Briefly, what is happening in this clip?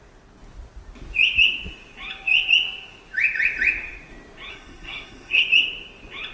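Recorded birdsong chirps of the kind Japanese train stations play to mark stairs for vision-impaired passengers.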